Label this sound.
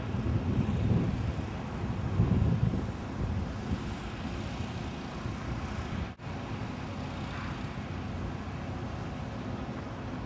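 ambient noise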